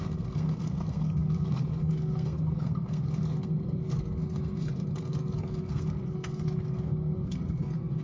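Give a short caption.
Cabin noise inside an Airbus A320-family jet on its landing roll: a steady low engine and airframe hum with a fainter steady tone above it, dotted with small clicks and rattles from the cabin as it rolls down the runway.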